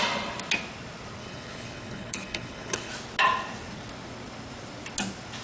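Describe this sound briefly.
Metal hand tools and fittings clicking and clinking: open-end wrenches knocking against the metal frame and brass pump fittings while fittings are threaded back on. Irregular sharp clicks with short bursts of rattling.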